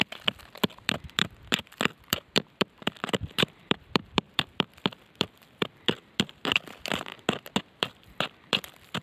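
A metal digging tool scraping and striking gravelly soil and pebbles: a quick, uneven run of sharp clicks, about three or four a second.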